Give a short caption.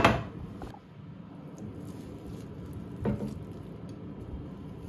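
A plastic spatula knocking and scraping against a glass baking dish as a slice of baked cheese and potato pie is lifted out.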